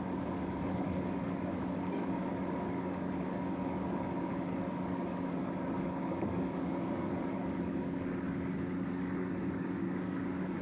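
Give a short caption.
Steady drone of a road vehicle's engine and tyre noise, heard from inside the moving vehicle at a constant speed.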